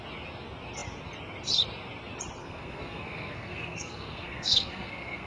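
A sparrow chirping in short high notes, the two loudest about one and a half and four and a half seconds in with fainter chirps between, over a steady faint outdoor hiss.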